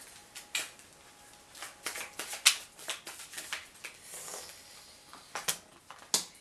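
A deck of tarot cards being shuffled by hand: soft riffling and rustling broken by irregular sharp snaps and clicks, the loudest about two and a half seconds in.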